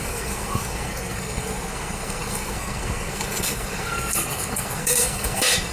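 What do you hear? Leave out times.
Clicks and knocks of a drinking glass and kitchen vessels being handled.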